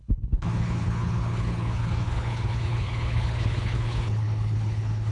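A few knocks, then the steady drone of a Cessna 182's engine and propeller starts abruptly almost half a second in. About four seconds in, the hiss drops and the drone's pitch settles slightly lower.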